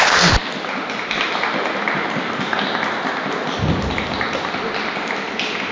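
A brief loud rush of noise, then faint, scattered applause from a small audience at the end of a talk.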